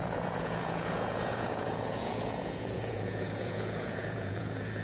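Helicopter flying overhead: a steady drone of rotor and engine with a low hum, easing slightly in the second half.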